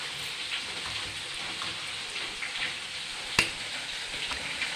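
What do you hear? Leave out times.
Small fish frying in hot oil in a steel kadai.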